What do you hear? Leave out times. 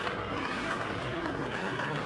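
Lockheed Martin F-35B Lightning's F135 turbofan with its lift fan engaged (lift-fan door open, rear nozzle swivelled down), giving a loud jet roar. The roar slowly fades as the jet draws away.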